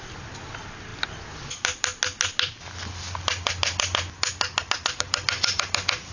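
Small hatchet tapping debarked wooden logs in quick succession, about five sharp knocks a second, to seat them in a log frame. A low steady hum sits underneath.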